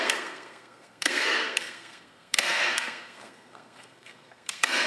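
Manual staple gun firing four times, each a sharp snap with a short echo, driving staples through the new target face into the target's frame.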